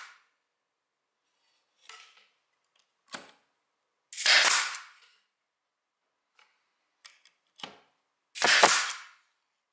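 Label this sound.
air stapler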